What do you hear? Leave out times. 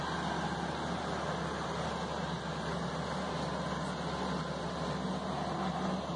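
Mitsubishi L200 Triton pickup's engine running steadily under load while it tows a car up a muddy hill.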